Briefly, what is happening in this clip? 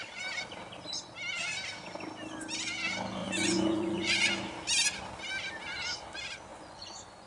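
A flock of corellas calling while feeding.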